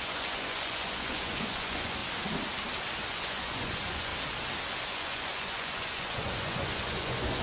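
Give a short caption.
Heavy monsoon rain falling in a steady downpour, with several rumbles of thunder.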